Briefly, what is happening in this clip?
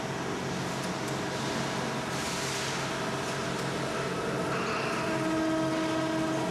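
Metalworking factory floor noise: a continuous machinery rumble with several steady tones that come and go, and a couple of brief swishing sweeps.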